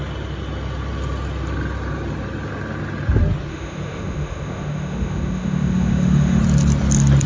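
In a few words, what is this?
rumble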